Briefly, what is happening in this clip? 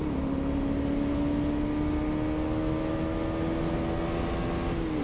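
A KTM Duke 250's single-cylinder engine running at road speed.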